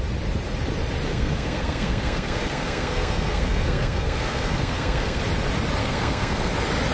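Small waves breaking and washing up a sandy beach, a steady rushing surf noise, with wind rumbling on the microphone.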